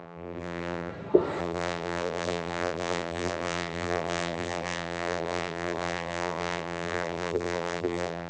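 A wooden-backed duster scrubbing marker off a whiteboard in quick back-and-forth strokes, about four a second. A sharp knock about one and a half seconds in, as the duster meets the board, is the loudest sound.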